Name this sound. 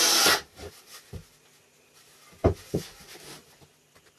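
cordless drill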